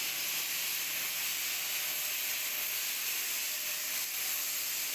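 Abrasive blasting of steel girders: compressed air driving grit through a hand-held nozzle, a loud, steady hiss that never lets up. This is the blasting stage that readies the steel for metalizing and painting.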